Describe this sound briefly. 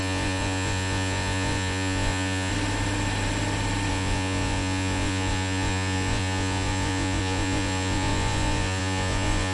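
Mobile crane's engine running steadily, a low even drone with fixed tones above it.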